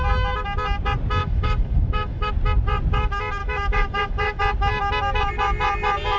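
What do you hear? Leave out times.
Many car horns honking together in a convoy, short repeated beeps at several different pitches overlapping, over a steady low rumble.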